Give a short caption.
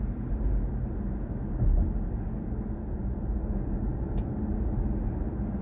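Road and tyre noise inside the cabin of a BMW i4 M50 electric car driving along: a steady low rumble with no engine note.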